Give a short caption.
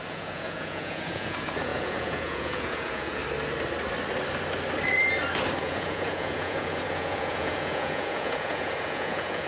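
Heavy diesel earthmoving machinery running steadily under load.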